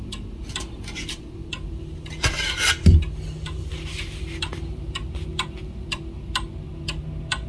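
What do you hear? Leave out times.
Early-1900s 30-day mantel clock ticking steadily while its wooden case is handled, with rubbing and scraping noises.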